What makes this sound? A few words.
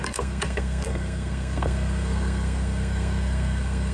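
air rifle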